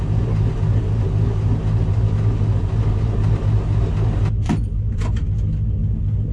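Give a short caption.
Turbocharged 5.3-litre LS V8 in a 1968 Pontiac GTO idling steadily, with no revving.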